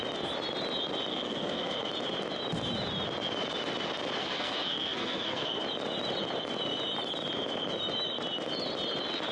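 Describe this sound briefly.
Fireworks display.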